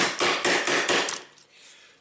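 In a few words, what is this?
hammer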